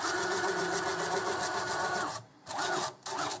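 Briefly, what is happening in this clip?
Stepper motor driving a DIY CNC router axis along its ball screw: a steady whine in two long moves with a short stop between them.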